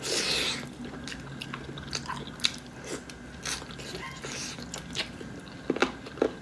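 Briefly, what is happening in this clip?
Close-up chewing and biting of a person eating chicken curry with rice, with many short, irregular wet mouth clicks.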